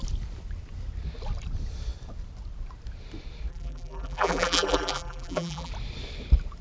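Small pike thrashing and splashing at the surface beside the boat as it is hand-landed, the biggest splash about four and a half seconds in. A steady low rumble sits underneath, with a short knock near the end.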